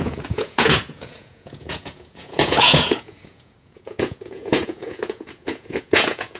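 Plastic VHS clamshell cases being handled and turned over: scattered sharp clicks and clacks of hard plastic, with a short scraping rustle about three seconds in.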